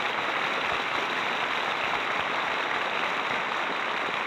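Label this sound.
audience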